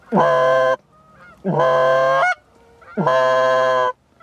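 Goose honks: three loud, evenly spaced calls about a second and a half apart, each lasting most of a second and opening with a quick upward scoop.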